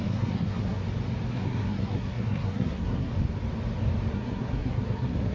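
An engine running at a steady speed: a low, even hum with a rushing noise over it.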